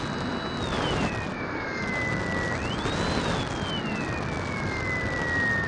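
Drifter ultralight's engine and propeller running over a steady rush of wind. The engine whine twice climbs quickly in pitch and then sinks slowly as the revs rise and ease off.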